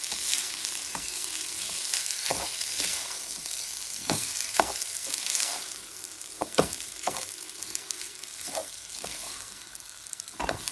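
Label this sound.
frying rice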